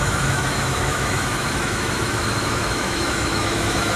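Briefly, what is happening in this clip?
Car engine idling steadily.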